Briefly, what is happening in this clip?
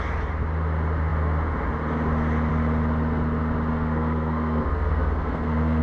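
Fiat Abarth 595's turbocharged 1.4-litre four-cylinder exhaust note at a steady motorway cruise, its pitch shifting only slightly with small throttle changes. The microphone sits by the rear number plate, so wind noise runs under it.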